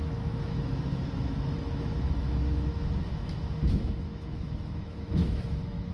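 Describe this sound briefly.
Trolleybus in motion, heard from inside.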